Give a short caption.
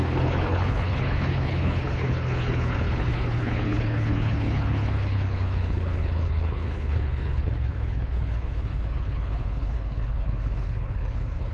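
Yamaha Ténéré 700's parallel-twin engine running under way.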